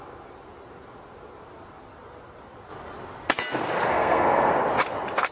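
A single 8mm Mauser rifle shot about two-thirds of the way in, followed by a loud rolling echo and a few sharp metallic clacks near the end.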